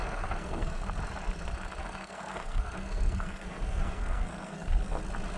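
Riding noise from a hardtail mountain bike heard through a chest-mounted GoPro Hero 7: a steady, uneven low rumble of wind and tyres on the trail, with light scattered rattles from the bike.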